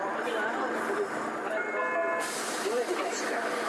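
Several people talking over the steady running of a Karosa B931E city bus, with a short beep about two seconds in followed by a hiss.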